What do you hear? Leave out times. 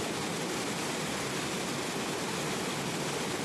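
River water rushing steadily over rocks and small cascades, an unbroken, even rush of white water.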